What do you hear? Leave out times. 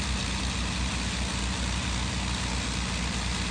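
Avro Lancaster's Rolls-Royce Merlin V12 engines idling steadily with a low, fast throb, shortly after a cold start.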